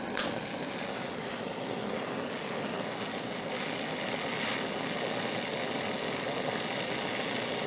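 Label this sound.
blowtorch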